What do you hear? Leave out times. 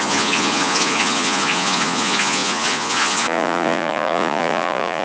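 North American Harvard trainers' Pratt & Whitney R-1340 Wasp radial engines and propellers droning overhead in formation.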